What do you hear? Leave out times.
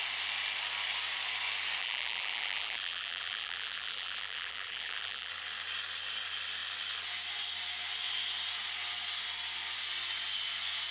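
Angle grinder with an abrasive wheel scrubbing rust off a perforated metal grille, loud and steady, cut together from several short takes.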